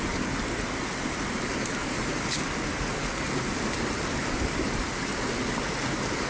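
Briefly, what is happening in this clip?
Creek water rushing over and below a weir, a steady low rush with wind buffeting the microphone.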